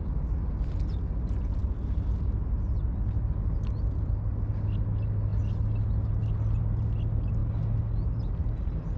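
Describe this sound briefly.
Outdoor ambience.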